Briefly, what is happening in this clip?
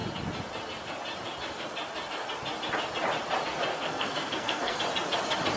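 15-inch gauge steam locomotive River Irt rolling slowly past at close range, its steam hissing steadily with a fast, even pulsing.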